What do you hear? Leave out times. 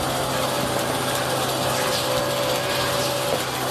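Vacuum cleaner running steadily with a constant hum, its nozzle pushed over carpet. A few brief crackles sound as bits of debris are sucked up.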